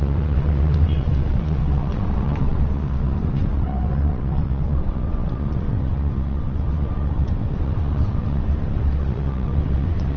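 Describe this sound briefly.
Steady low wind noise on the microphone of a camera riding a bicycle, with city street traffic alongside.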